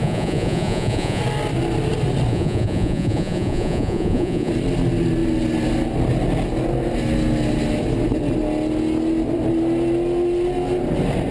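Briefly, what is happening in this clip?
C5 Corvette Z06's LS6 V8, loud throughout from inside the race car's cabin at race pace, its pitch climbing and falling as it runs through the gears.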